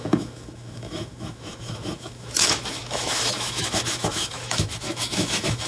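Bone folder rubbing over a glued cardstock fold to burnish it down: soft, faint scraping, with one sharp tap about two and a half seconds in.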